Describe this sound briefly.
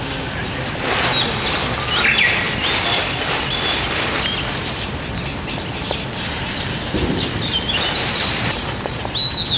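Chicken-and-leek yakitori skewers sizzling on a wire grate over charcoal in a small shichirin grill: a steady hiss with scattered sharp crackles and pops.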